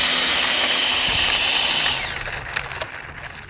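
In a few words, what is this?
ducted fan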